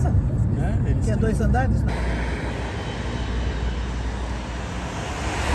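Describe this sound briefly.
Road traffic noise with a steady low rumble.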